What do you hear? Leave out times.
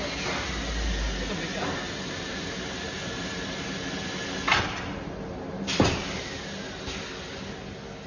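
Machinery noise from a PVC ball moulding line: a hiss that cuts in and out, a few sharp knocks, and a high whine that slowly falls in pitch.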